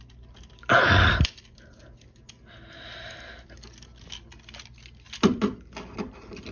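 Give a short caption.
Plastic parts of a Transformers Studio Series Battletrap figure clicking and rattling as it is handled and twisted through its transformation.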